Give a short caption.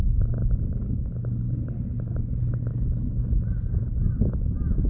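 Tortoiseshell cat purring steadily while being stroked on the head and chin, close to the microphone.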